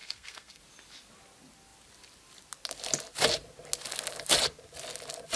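Hand squishing and pressing a lump of bead-filled slime: faint crackling at first, then loud wet crackles and squelches from about three seconds in.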